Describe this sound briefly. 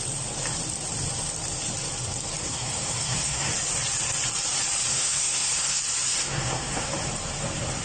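Garlic, shallots, potato and carrot chunks frying and sizzling in a pan, stirred and scraped with a wooden spatula.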